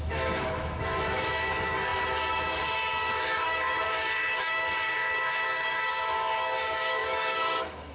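CSX diesel freight locomotive's multi-chime air horn sounding one long blast of about seven seconds, a steady chord that cuts off sharply near the end. After it, the approaching train's quieter running noise with light clicking.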